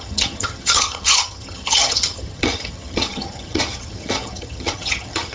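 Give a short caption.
Close-miked chewing of a deep-fried samosa, its crisp pastry crackling and crunching.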